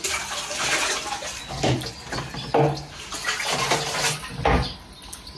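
Water being scooped from a drum and poured from a plastic dipper over an aloe vera leaf into a stainless steel sink, splashing, with three sharp knocks partway through.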